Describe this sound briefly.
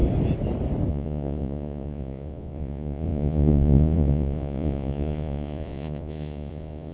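Wind rushing over the microphone during a paraglider flight.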